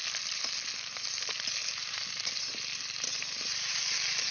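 Chunks of mankochu (giant taro) and wet spice pastes frying in hot oil in a karahi: a loud, steady sizzle dotted with small crackles and pops.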